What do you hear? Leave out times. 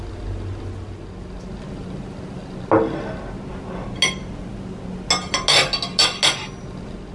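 Tableware clinking.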